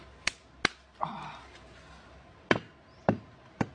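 Five sharp knocks, irregularly spaced: two close together near the start and three in the second half.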